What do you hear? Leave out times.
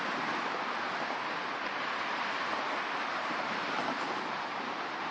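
Steady rushing of freeway traffic passing below an overpass, cars and trucks blending into one continuous roar of tyres and engines.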